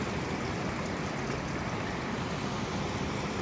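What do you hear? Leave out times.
City road traffic: buses and cars driving past over a steady hum of traffic noise.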